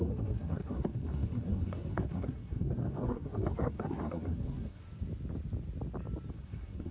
Sound effects > Natural elements and explosions
Wind with Surf and Bell Buoy
Loud wind in the foreground with distant surf hitting the beach, as well as an even more distant bell buoy. Recorded at Menemsha Beach on Martha's Vineyard, right next to Meneshma Harbor where Quint's shack was located in the 1975 film "Jaws".
beach, coast, sea, shore, surf, waves